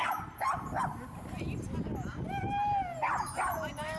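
A small dog yelping and whining repeatedly in short, high-pitched calls, with one longer arching whine about halfway through.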